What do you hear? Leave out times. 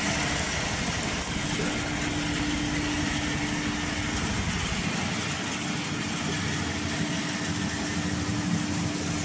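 Vibratory finishing (tumbler) polishing machine running, its bowl of dark tumbling media churning in a steady, dense rush of noise with a low hum from the machine underneath.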